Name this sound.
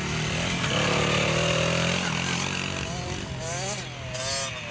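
dirt bike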